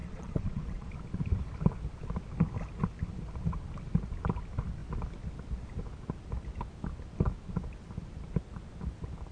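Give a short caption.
Small waves lapping and sloshing against a camera riding at the waterline.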